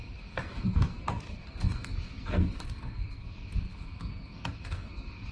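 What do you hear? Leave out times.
Saw chain links clicking and rattling against the bar as a new chain is worked around a Husqvarna chainsaw's bar by hand, in scattered small clicks, with a faint steady high-pitched tone underneath.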